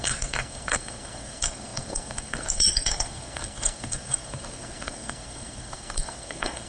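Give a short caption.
Irregular metallic clicks and clinks as steel bolts are backed out of a fan clutch with a ratchet and handled on a workbench.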